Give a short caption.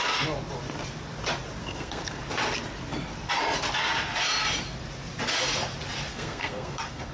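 Spoon and chopsticks clicking against bowls and dishes while a man eats, with short bursts of eating noise. A steady low hum runs underneath.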